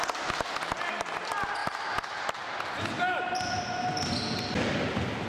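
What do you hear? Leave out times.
Basketball dribbling and bouncing on a hardwood gym floor, with many short knocks, while sneakers squeak and players call out on the court.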